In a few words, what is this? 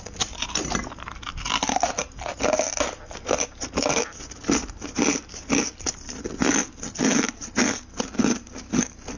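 freezer frost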